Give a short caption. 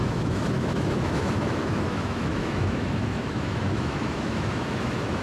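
Sea waves and wind on the microphone.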